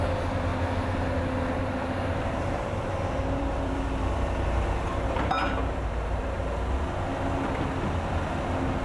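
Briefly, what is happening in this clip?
Heavy excavators' diesel engines running in a steady low drone while they dig into a rock wall, with a few sharp knocks of the steel bucket on stone.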